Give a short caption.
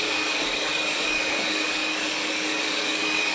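Roidmi Eva robot vacuum running on maximum suction while sweeping and mopping: a steady fan drone with a constant high whine.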